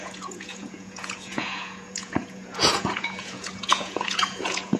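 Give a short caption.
Eating sounds close to the microphone: chewing and the small clicks of wooden chopsticks against a ceramic bowl of fried rice noodles, with a few louder clatters, over a steady low hum.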